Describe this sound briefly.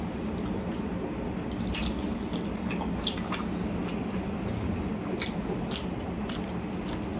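Close-miked eating of saucy stir-fried noodles and fried egg: wet chewing and squelching with many short mouth clicks and smacks, over a low steady hum.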